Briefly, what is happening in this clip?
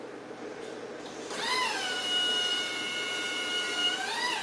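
Electric motor-driven hydraulic pump on the Brandon telehandler whining as the boom is operated.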